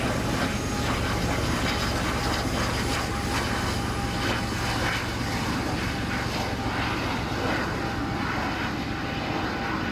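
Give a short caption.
Double-stack intermodal freight train rolling past, steel wheels clicking and rumbling on the rail under a steady low drone.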